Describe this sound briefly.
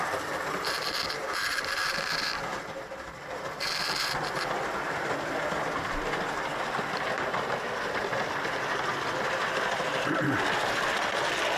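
Model railway train running on the track, heard from a camera wagon riding on it: a steady rattle of small wheels and motor over the rails.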